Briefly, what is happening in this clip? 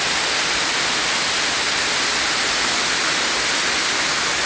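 Mountain stream rushing over boulders in small cascades of white water: a loud, steady rush with no breaks.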